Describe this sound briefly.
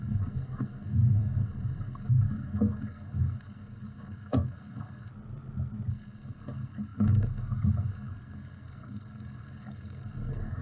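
Mercury 150 Pro XS outboard motor running at idle as the boat creeps forward, with water lapping against the aluminium hull and a few sharp knocks.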